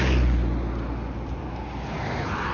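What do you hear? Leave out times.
Road traffic on a dual carriageway: cars swish past one after another in several swells.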